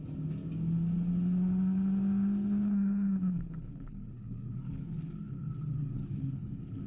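Ford Fiesta ST engine heard from inside the cabin, pulling hard with the revs climbing for about three and a half seconds. The driver then lifts off and the revs drop to a lower, uneven pitch as the car slows for the next turn. The engine picks up again near the end.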